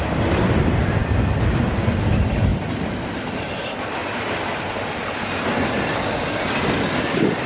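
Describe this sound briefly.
Double-stack intermodal well cars of a freight train rolling past at close range: a steady rumble of steel wheels on rail.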